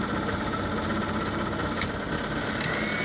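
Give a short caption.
A motor running steadily with a constant hum and whine.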